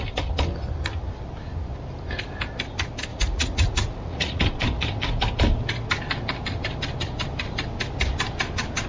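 Stiff paintbrush dabbing white paint, a quick run of light taps about six a second, with a short pause about a second in. The brush is worked on a cardboard palette to unload the excess paint, then stippled through a paper stencil onto the wood near the end.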